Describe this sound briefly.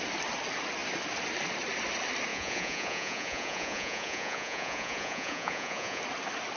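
Shallow mountain creek flowing fast over rocks: a steady rush of water that grows slightly louder as it goes on.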